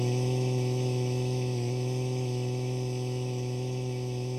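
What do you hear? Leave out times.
A steady low hum with a stack of overtones, slowly fading away.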